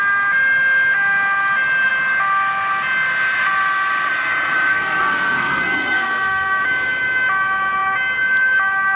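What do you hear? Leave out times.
Police van's two-tone siren switching steadily between a high and a low note.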